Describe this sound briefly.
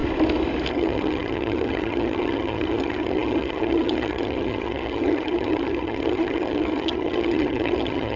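Steady riding noise from a bicycle on the road: tyre rumble and air rushing past the microphone.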